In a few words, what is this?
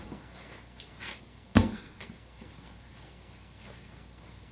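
furniture moving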